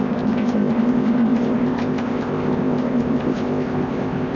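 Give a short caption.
Steady machinery drone holding one constant low hum, with light footsteps on a deck.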